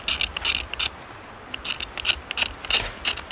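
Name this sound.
hand saw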